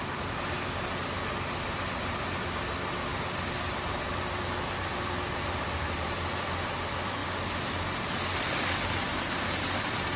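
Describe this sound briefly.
A fire engine running its pump to feed a water stream.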